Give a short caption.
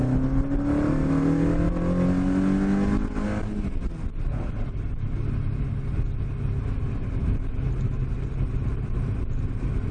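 Toyota AE86's 5-valve (20-valve) 4A-G 1.6-litre inline-four with a homemade intake manifold, heard from inside the cabin under acceleration.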